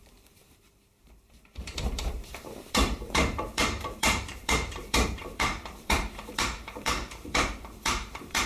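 Steady hammer blows on metal, about a dozen sharp taps a little over two a second, starting about three seconds in after some handling noise: driving the swing arm pivot shaft through on a Harley-Davidson Twin Cam frame.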